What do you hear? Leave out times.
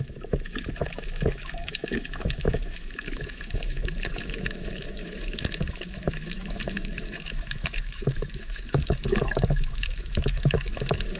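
Underwater sound picked up with the microphone submerged: muffled water movement and low rumble, with many sharp clicks and crackles all the way through.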